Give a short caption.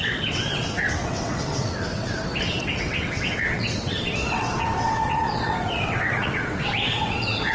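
Many birds chirping and singing over one another, a morning bird chorus of short calls and trills, over a faint steady background hiss.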